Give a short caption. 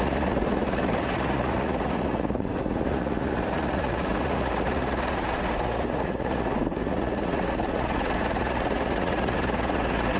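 Helicopter in flight heard from inside its cabin: a loud, steady din of rotor and engine with a faint high whine over it.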